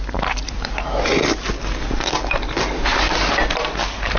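A person chewing a mouthful of yogurt with granola and fruit close to the microphone: an irregular run of small crunches and wet mouth clicks, over a steady low hum.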